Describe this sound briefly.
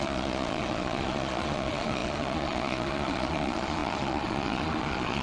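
A NOHAB MY diesel-electric locomotive's two-stroke V16 engine running hard as it hauls a train of passenger carriages past and away, over the steady rumble of the carriages on the rails.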